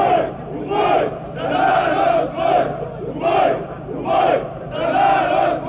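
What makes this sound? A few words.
crowd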